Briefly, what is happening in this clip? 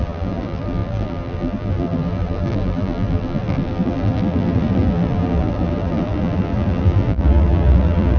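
Road noise inside a moving bus: a steady low rumble of engine and tyres.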